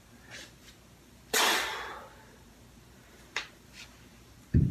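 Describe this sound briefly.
A kettlebell lifter's sharp, forceful breaths out through the mouth.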